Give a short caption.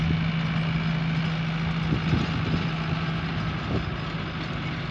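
Sonalika tractor's diesel engine running steadily while it pulls a rotavator tilling a dry stubble field.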